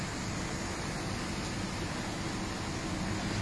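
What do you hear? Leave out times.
High-speed river catamaran's diesel engines droning steadily under way, with water rushing past the hull.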